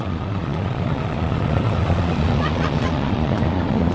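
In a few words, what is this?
footsteps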